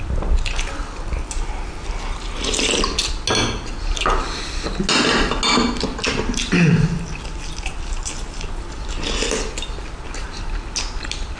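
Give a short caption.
Metal spoons clinking against ceramic soup bowls, with chewing during fast eating. There are scattered sharp clinks.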